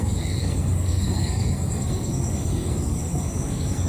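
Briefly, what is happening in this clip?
Outdoor ambience: a steady low rumble under a faint high whine.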